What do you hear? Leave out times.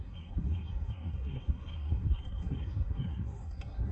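Wind buffeting the phone's microphone with a steady low rumble.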